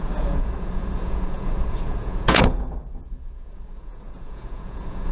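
A single sharp, loud knock a little under two and a half seconds in, over a steady low rumble; the rumble drops away for a couple of seconds after the knock.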